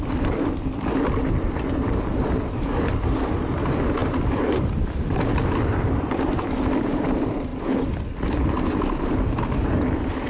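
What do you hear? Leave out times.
Electric mountain bike ridden down a dirt flow trail: knobby tyres rolling over packed dirt, with the bike rattling over bumps and wind buffeting the action camera's microphone.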